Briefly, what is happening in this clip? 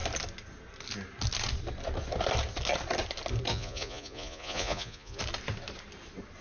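Plastic wrap and foil trading-card pack wrappers being torn open and crinkled by hand, in irregular bursts of sharp crackling.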